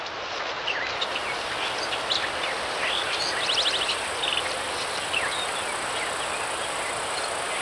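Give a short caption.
Outdoor woodland ambience: a steady rushing background noise with birds chirping and giving short fast trills over it.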